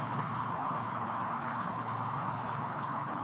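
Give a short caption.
Steady outdoor background noise.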